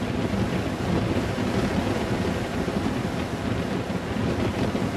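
Steady wind rush over the microphone of a Honda Gold Wing GL1800 motorcycle cruising at road speed, with the bike's engine and road noise underneath.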